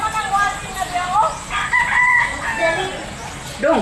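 A rooster crowing, heard faintly, with its long held call from about one and a half seconds in to about halfway through.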